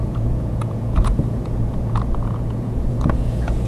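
Sparse, faint clicking at a computer, a few irregular clicks over a low steady hum.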